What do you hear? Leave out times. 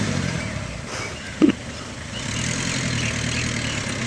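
Jeep engine revving as it drives over soft ground. It grows louder as it comes closer, its revs rising and falling.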